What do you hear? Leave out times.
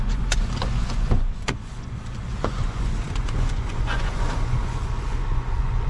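Car engine idling with a steady low hum inside the cabin.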